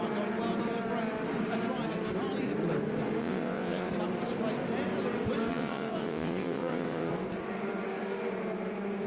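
Engines of several BriSCA stock cars racing together. Their overlapping engine notes rise and fall as the cars drive through the bend.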